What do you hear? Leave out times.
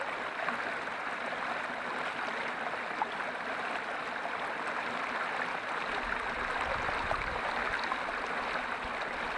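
Small shallow stream flowing over stones, a steady, even babble of water.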